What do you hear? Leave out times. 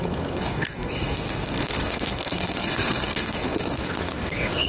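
A few sharp clicks.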